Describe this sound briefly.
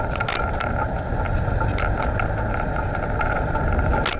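Steady rumble and rushing noise from riding a bicycle with a handlebar-mounted video recorder, the air and road vibration on its microphone, with a few sharp clicks and knocks as the mount rattles over bumps.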